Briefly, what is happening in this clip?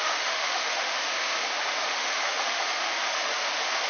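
Small forest stream running over rocks: a steady, even sound of flowing water.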